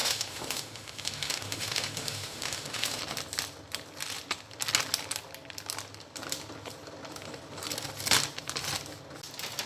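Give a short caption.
Kitchen work: dishes, pots and utensils clattering and clinking at irregular intervals.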